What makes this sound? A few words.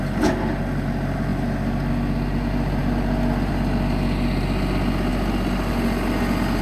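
tractor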